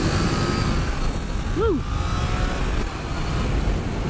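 Learner-approved Triumph Trident 660's three-cylinder engine pulling hard at road speed under heavy wind rush on the rider's microphone. About two seconds in, the rider whoops once.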